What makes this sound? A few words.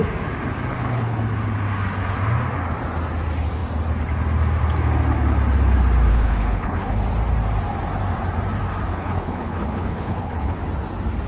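birds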